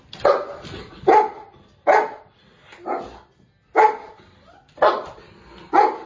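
Golden retriever barking, about seven single barks roughly a second apart.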